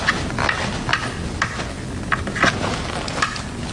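Stone game pieces clicking down onto a wooden game board: about eight sharp clacks at uneven intervals.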